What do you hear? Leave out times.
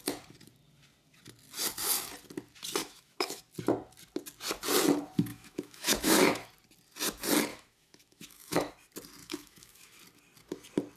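A small knife cutting fresh apples into wedges on a wooden cutting board: cut after cut through the crisp flesh, in irregular runs with short pauses between.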